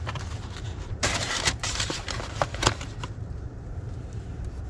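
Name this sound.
plastic bag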